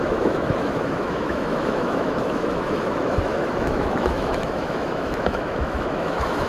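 Whitewater rapids rushing around a kayak: a steady, loud rush of churning river water, with a few brief low thumps.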